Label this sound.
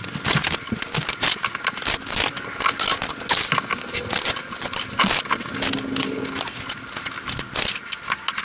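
drill-driver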